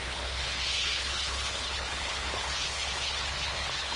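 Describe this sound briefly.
Steady, loud rushing of wind and water over an even low rumble.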